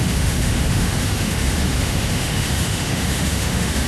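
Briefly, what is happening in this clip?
Heavy rain falling steadily with rolling thunder.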